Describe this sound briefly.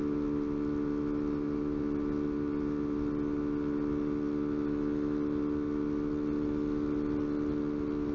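A small motorcycle's engine running steadily at highway cruising speed, as heard from the rider's helmet.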